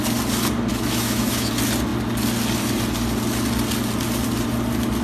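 Steady low hum and even background hiss of a workshop room, with no distinct sound event.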